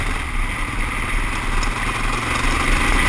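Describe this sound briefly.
Suzuki DR-Z400S dual-sport motorcycle's single-cylinder four-stroke engine running under way.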